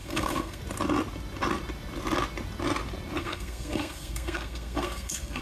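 Someone chewing crunchy mini pretzels close to the microphone: a steady run of crisp crunches, about two a second.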